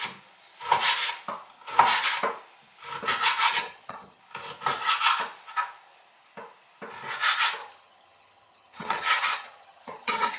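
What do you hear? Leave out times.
Chinese cleaver slicing raw pork liver on a cutting board.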